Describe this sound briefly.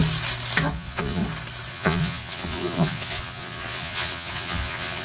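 Chicken strips frying in oil in a wok, stirred with a wooden spoon.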